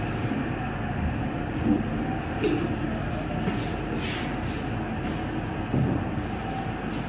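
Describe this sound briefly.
Steady low rumbling background noise, with faint rustles and soft scratches of fingers parting hair to pick out nits.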